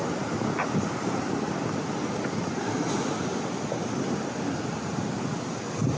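Steady city traffic noise, with a few short knocks and a louder thump near the end.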